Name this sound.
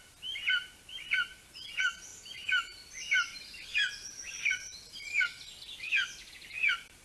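eaglet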